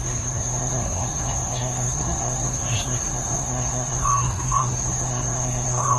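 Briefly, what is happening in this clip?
A steady high-pitched insect chorus.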